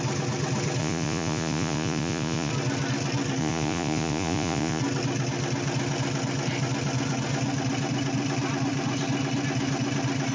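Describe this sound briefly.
Hino EM100 six-cylinder diesel engine idling steadily, running again after years standing unused.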